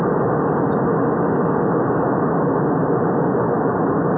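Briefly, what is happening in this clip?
Steady cabin noise of an Airbus A320 in flight: the even rush of engines and airflow, unchanging throughout.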